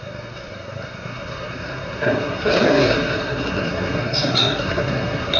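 Yamaha TMAX 560 scooter's parallel-twin engine running at low speed, its steady low hum growing louder. About three seconds in, a short loud rush of noise.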